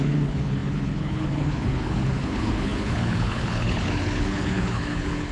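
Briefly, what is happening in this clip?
City road traffic passing close by: engines of cars, a van and a truck running, with tyres hissing on the wet road surface.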